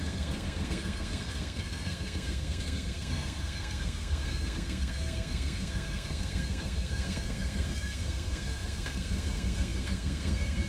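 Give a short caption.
Coal-fired cog railway steam locomotive working as the train starts moving slowly, heard right beside the engine.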